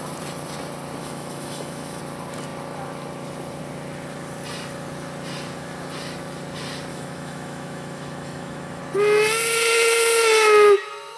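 Steam locomotive Leviathan, a 4-4-0 replica, blowing its single-chime whistle once for about two seconds near the end. The whistle drops slightly in pitch as it cuts off, over a steady low hum. Just after, bell-like ringing begins.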